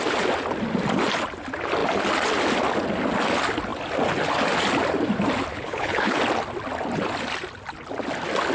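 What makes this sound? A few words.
water waves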